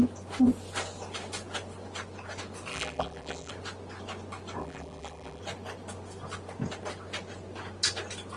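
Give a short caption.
Close-miked eating sounds: scattered wet clicks, lip smacks and crunches as sliced pork trotters and lettuce wraps are handled and chewed.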